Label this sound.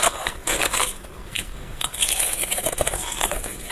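ice chewing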